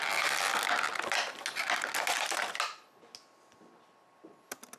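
Clear plastic blister packaging crinkling and crackling as it is handled to free a small toy ball, with many sharp clicks. It stops about three seconds in, leaving a few faint ticks near the end.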